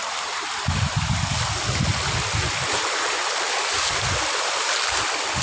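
Steady rush of a shallow stream running over rocks, with irregular low buffeting of wind on the microphone and a brief rustle of dry grass near the end.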